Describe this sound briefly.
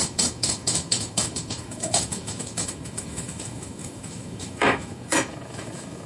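A metal spoon scooping cocoa powder and clinking against a ceramic mug and a tin can.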